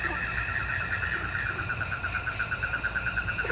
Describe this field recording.
Sound of insects, Frogs chirping, Ecological pool, Zoom H2n MS+XY